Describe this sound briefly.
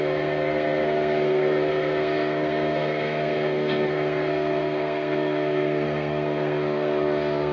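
Motorboat engine running steadily under way, an even drone.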